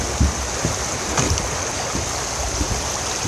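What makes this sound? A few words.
footsteps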